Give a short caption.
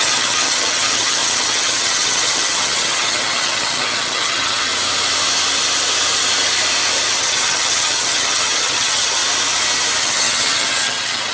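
Table saw starting up.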